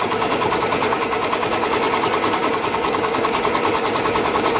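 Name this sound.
sewing machine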